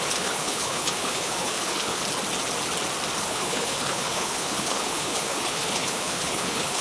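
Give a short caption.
Steady rain falling: a constant, even patter of many small drops that never lets up.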